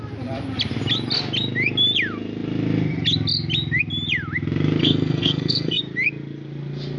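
Caged Javan myna giving runs of sharp whistles and chirps with quick rising and falling glides, in three bursts, growing fainter near the end.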